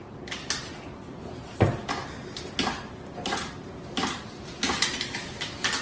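Light, irregular clicks and taps as a French bulldog standing on its hind legs paws at wooden kitchen cabinet drawers and their metal pulls, with one louder knock about two seconds in.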